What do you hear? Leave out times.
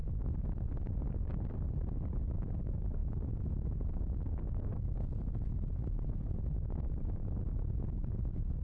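Car driving along a road.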